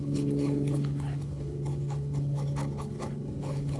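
Draw knife scraping bark off a log post: a run of short, irregular rasping strokes and clicks of the blade on the wood, over a steady low hum.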